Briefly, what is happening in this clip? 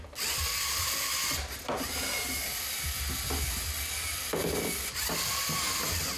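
Small electric motors and gearing of a LEGO robot whirring steadily.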